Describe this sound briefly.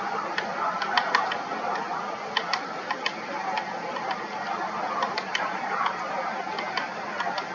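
Great spotted woodpecker pecking at a cone wedged in a crevice of a tree trunk to pry out its seeds: irregular sharp taps, some in quick pairs or small runs.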